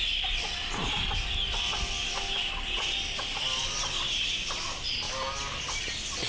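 Chickens clucking in short, scattered calls.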